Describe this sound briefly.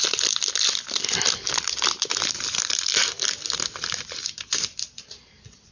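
Foil wrapper of a Panini trading card pack crinkling and tearing as it is ripped open by hand.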